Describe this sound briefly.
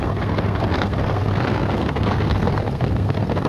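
Light aircraft's propeller engine heard from inside the cabin as the plane rolls along a gravel airstrip after landing: a steady low drone with a constant hum.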